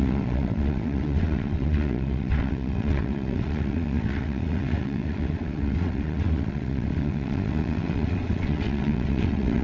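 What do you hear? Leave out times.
Open freight wagons of a works train rolling slowly past: a steady low rumble of wheels on rail.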